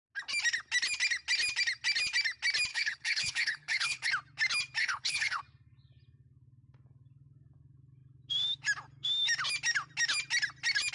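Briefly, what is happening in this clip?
Grey francolin calling.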